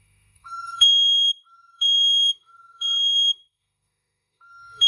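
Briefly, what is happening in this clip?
Fire alarm set off by a wireless smoke detector, beeping in the temporal-three fire pattern.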